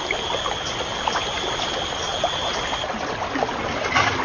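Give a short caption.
Flooded jungle river water rushing steadily past.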